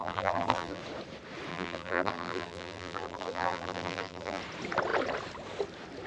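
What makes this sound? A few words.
kayak paddle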